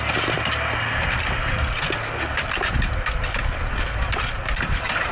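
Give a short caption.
Steel shovels and ballast forks scraping and clinking into railway track ballast stones, with many sharp strikes throughout, as workers dig out muddy, fouled ballast around the sleepers. A diesel excavator engine runs underneath with a low pulsing rumble.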